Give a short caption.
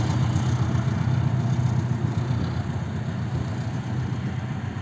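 SM31 diesel shunting locomotive running light past at close range.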